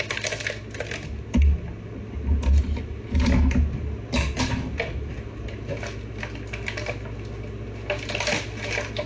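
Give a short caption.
Action-figure packaging being opened and handled: irregular crinkling and clicking of the box and its insert, with a few dull bumps.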